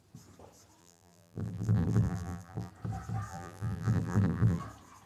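Marker writing on a whiteboard: a quiet first second and a half, then a run of pen strokes on the board until shortly before the end.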